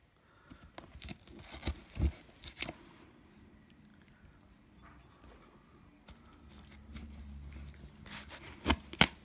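Nail clippers snipping and tearing through packing tape along a cardboard box's seam, in scattered sharp clicks and crackles, loudest in a cluster near the end.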